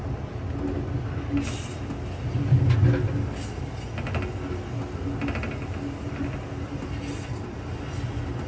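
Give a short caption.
Amtrak passenger train running along the track, heard from inside its rear car: a steady low rumble with faint steady tones. Scattered clicks and knocks come through it.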